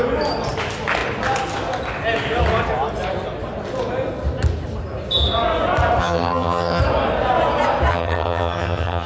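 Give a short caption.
Indoor volleyball play echoing in a gymnasium: the ball struck and bouncing.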